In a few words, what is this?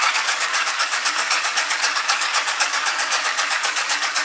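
flour mill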